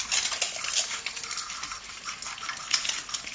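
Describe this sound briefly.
Shih Tzu puppies eating dry kibble from a stainless steel bowl: a steady run of small clicks and clinks as kibble and teeth knock against the metal.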